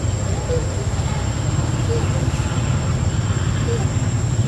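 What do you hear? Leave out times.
Steady high-pitched insect drone, with a low hum underneath.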